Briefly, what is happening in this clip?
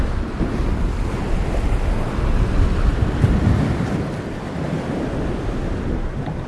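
Sea waves washing in and drawing back.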